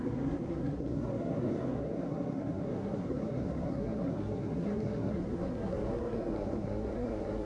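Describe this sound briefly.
Stock car's V8 engine running hard at track speed, heard from inside the cockpit.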